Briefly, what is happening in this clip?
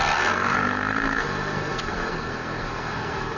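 Dirt bike engines running under throttle, the revs rising and falling as the rider works the throttle.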